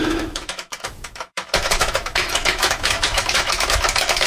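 Typing on a computer keyboard: a fast, uneven run of key clicks, with a short pause about one and a half seconds in.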